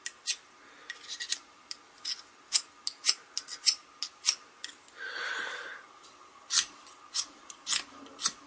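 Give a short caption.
Steel striker scraping along a UST SparkForce ferrocerium rod in quick, irregular short strokes.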